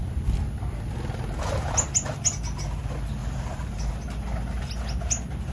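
Small aviary birds giving short, high chirps in quick clusters, about two seconds in and again near five seconds, over a steady low rumble.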